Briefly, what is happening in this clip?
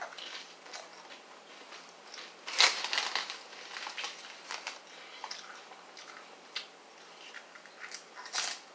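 Crunching and chewing of kettle-style potato chips.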